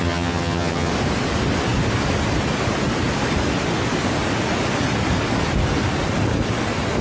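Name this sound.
floodwater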